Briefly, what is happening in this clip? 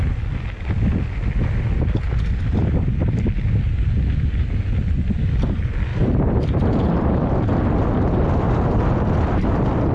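Wind buffeting the microphone of a chest-mounted camera on a moving hardtail mountain bike, with the tyres rolling over a dirt trail and the bike rattling.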